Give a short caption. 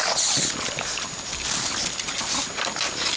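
A cat flap clacking as a small bulldog-type dog pushes out through it, heard as scattered light clicks and knocks.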